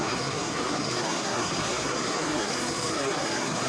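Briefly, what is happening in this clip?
Steady running noise inside an MTR M-Train subway car in motion: wheels on the rails and the car's equipment, with a faint high steady whine over it.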